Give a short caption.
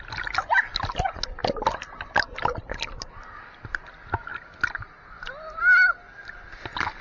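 Water splashing and sloshing in a swimming pool.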